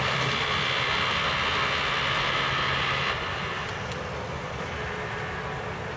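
Engine and hydraulics of a truck-mounted log-loading crane working, with a single knock at the start. Its higher whine and hum drop away about three seconds in, leaving the engine running more quietly.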